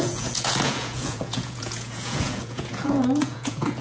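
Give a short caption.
A kitchen knife slitting the packing tape on a cardboard box, with several sharp scraping, tearing bursts.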